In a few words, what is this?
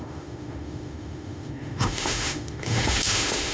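box cutter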